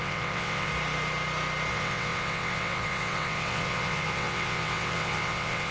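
Champion 8125/6500-watt Dual Fuel portable generator's single-cylinder engine running under a steady drone, with a steady high tone over it.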